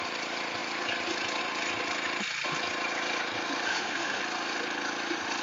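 Small engine of a walk-behind mini cultivator running steadily while its rotary tines work the soil.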